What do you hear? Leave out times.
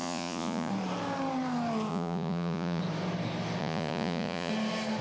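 American Le Mans Series race cars passing one after another on a road course, several engines overlapping. Their notes repeatedly fall and rise as the cars brake, shift and accelerate through the bend and past.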